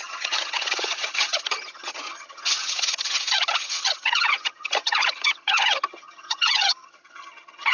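Clear plastic LEGO parts bags crinkling and rustling as hands spread and shuffle them on a table, with several short squeaks of plastic rubbing on plastic in the second half.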